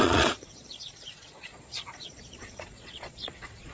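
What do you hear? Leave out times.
A person slurping noodles.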